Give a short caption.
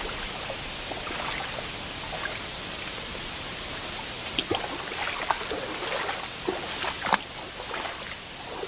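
Shallow sand-bottomed feeder creek running and trickling around fallen logs.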